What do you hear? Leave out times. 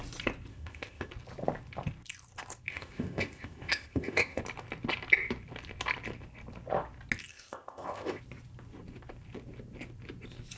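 Close-miked chewing and biting of chocolate cake, many short clicks and crunches throughout, with sips of chocolate milk through a straw.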